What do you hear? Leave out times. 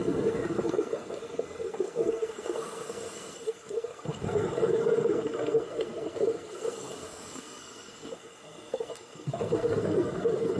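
A scuba diver's regulator breathing, heard through an underwater camera housing.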